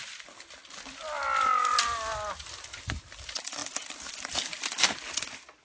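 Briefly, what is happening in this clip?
A mountain bike comes through a tunnel of dry cane on a dusty trail, with a dense crackling and snapping of dry stalks and tyres crunching.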